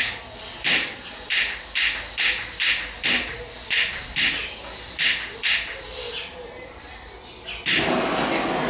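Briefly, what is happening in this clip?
Hammer blows on a steel go-kart frame, driving out a stuck part.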